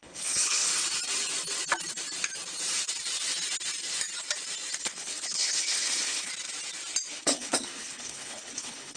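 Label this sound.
sizzling batter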